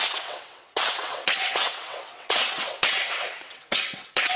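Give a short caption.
Rapid handgun fire during a practical pistol shooting course of fire: well over a dozen shots, many in quick pairs, each with a short echo.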